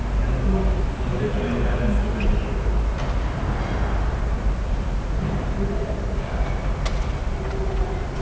Ascolto il tuo cuore, città. I listen to your heart, city. Several chapters **SCROLL DOWN FOR ALL RECORDINGS** - Saturday afternoon without passages of plane in the time of COVID19 Soundscape
"Saturday afternoon without passages of plane in the time of COVID19" Soundscape
Chapter LXXI of Ascolto il tuo cuore, città. I listen to your heart, city.
Saturday May 9th 2020. Fixed position on an internal (East) terrace at San Salvario district Turin, sixty days after (but sixth day of Phase 2) emergency disposition due to the epidemic of COVID19.
Start at 2:59 p.m. end at 4:00 p.m. duration of recording 01:01:00
Provincia di Torino, Piemonte, Italia, May 2020